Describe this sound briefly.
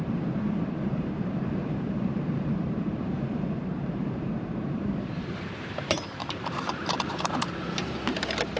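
A vehicle on the move.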